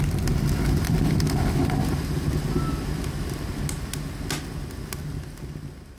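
Wood campfire burning: a low steady rush of flames with sharp crackles and pops of burning wood, the whole sound slowly fading away.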